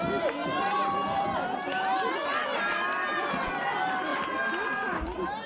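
Wrestling crowd shouting and calling out, many overlapping voices held and rising, with a few sharp knocks from the ring.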